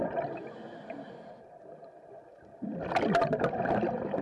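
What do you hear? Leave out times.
Scuba diver breathing through a regulator underwater: a quieter hiss on each inhale.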